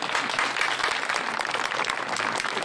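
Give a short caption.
Audience breaking into applause: many hands clapping in a dense, steady patter.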